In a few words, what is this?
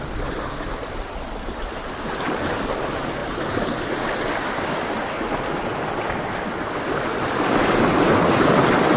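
sea waves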